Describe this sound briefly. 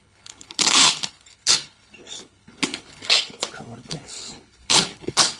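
Black heavy-duty adhesive tape being pulled off its roll in short, rasping strips, over and over, as it is wound tightly around a stroller's handle tube.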